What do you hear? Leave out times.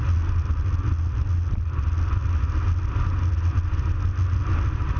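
Wind buffeting the microphone of a bicycle-mounted action camera on a fast downhill run: a steady, heavy low rumble, with the hiss of tyres rolling on asphalt over it.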